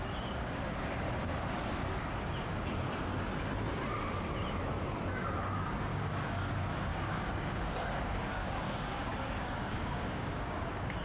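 Outdoor ambience with a steady, high-pitched insect chorus trilling without a break, over a low background rumble.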